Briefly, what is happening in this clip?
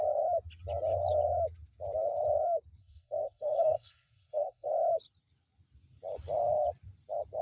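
Spotted doves cooing.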